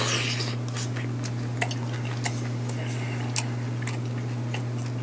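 Close-up mouth sounds of a person chewing steamed clams: scattered small wet clicks and smacks over a steady low hum.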